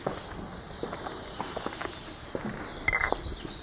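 Footsteps of a person walking on dry, sandy ground: a series of irregular short crunches and clicks.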